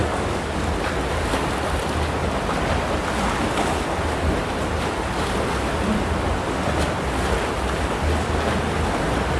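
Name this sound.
sea waves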